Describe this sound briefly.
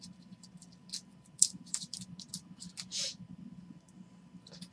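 Football trading cards handled and sorted by hand on a tabletop: scattered light clicks and ticks as cards are flipped, tapped and stacked.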